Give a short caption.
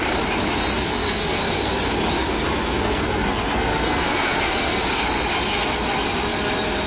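Vintage circular sawmill running steadily, its large blade sawing through a log on the carriage. A faint wavering whine comes and goes over the loud, even machine noise.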